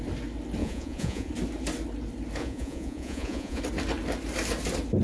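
Kitchen room tone with a steady low hum and a few faint knocks from someone rummaging off to the side, then one loud low thump about five seconds in.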